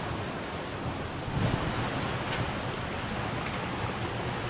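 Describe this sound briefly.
Steady rush of a rocky stream running over and between boulders, with a few faint high clicks.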